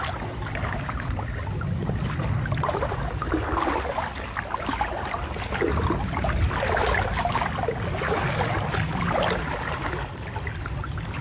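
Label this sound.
wading water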